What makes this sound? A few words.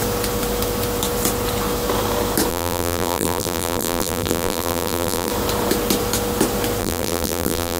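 pepper grinder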